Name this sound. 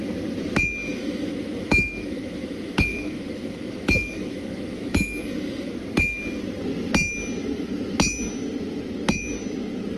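hammer and anvil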